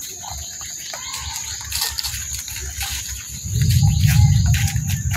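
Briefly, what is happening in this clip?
Outdoor ambience of scattered bird calls and chirps over a steady high hiss.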